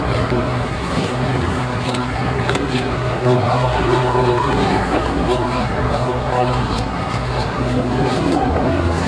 Heinerscheid, Luxemburg - Kalborn, cow herd at main street
An einem windigen Sommertag, an einer Kuhwiese auf der einen größere Herde weidet. Der Klang der Kuhmünder die Gras fressen und vorbeifahrende Autos an der Hauptstraße. Im Hintergrund Maschinengeräusche aus dem Ort.
At a windy summer day near a meadow with a bigger cow herd. The sounds of the cows eating grass and passing by cars. In the distance machine sounds coming from the village.